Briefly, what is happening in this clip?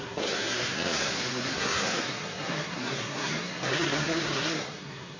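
Motocross dirt bikes running hard on a supercross track.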